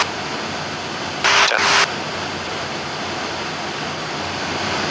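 Steady hiss of aircraft noise in flight, broken by two short bursts of keyed radio static: one right at the start and one about two seconds in.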